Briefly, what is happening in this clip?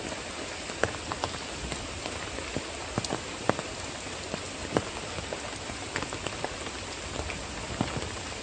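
Steady rain falling, an even hiss with frequent sharp drops striking close by at irregular moments.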